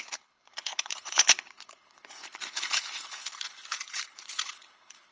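Sheets of coloured art glass being flipped and slid against one another in a plastic storage tub, a quick run of clicks and scraping. It pauses briefly about half a second in, then goes on more softly and dies away near the end.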